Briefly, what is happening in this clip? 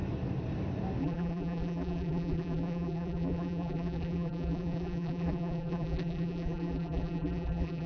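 Steady cabin noise of an Airbus A321 heard from a window seat: engine hum and rushing airflow with a low drone, as the jet descends on approach.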